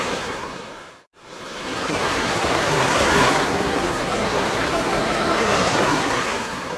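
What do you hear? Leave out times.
Ocean surf: a steady rush of waves breaking and washing over rocks.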